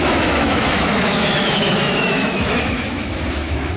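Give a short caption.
A-10C Thunderbolt II's twin TF34 turbofan engines as the jet makes a banking pass overhead.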